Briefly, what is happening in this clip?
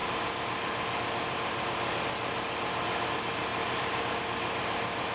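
Ship's engine-room machinery running: a loud, steady mechanical din with a constant hum at a few fixed pitches.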